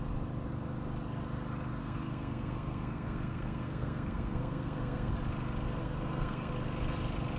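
Steady, quiet hum of distant road traffic, even throughout, with no distinct events.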